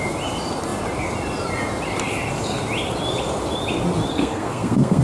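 Songbirds singing in the surrounding trees: short chirped phrases, with a quick run of four alike notes about three seconds in. Near the end come a few low thumps of a microphone being handled on its stand.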